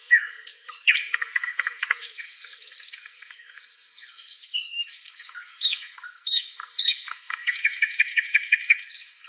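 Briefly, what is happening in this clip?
Thrush nightingale singing loudly in short, varied phrases. The phrases mix fast runs of repeated notes, single whistled notes and several harsh rasps, with brief pauses between them.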